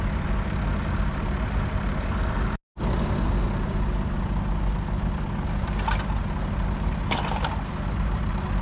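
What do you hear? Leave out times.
Massey Ferguson 135's 2.5-litre three-cylinder diesel engine running steadily at an even speed.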